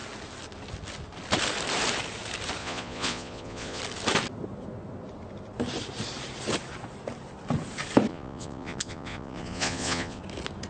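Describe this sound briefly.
Parcels being unpacked by hand: plastic packaging crinkling and rustling, and cardboard boxes scraping and knocking as they are handled and opened, in irregular bursts with sharp clicks.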